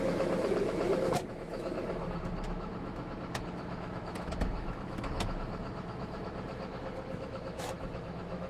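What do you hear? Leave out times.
John Deere 6430 tractor's four-cylinder diesel engine running, heard from inside the cab.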